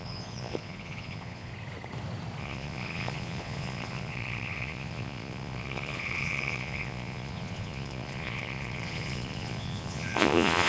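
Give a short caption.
Frogs calling in short, repeated trills.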